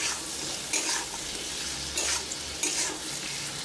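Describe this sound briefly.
Metal spatula stirring and scraping onion and tomato frying in oil in a metal kadhai: a steady sizzle broken by frequent, irregular clicks and scrapes of the spatula against the pan.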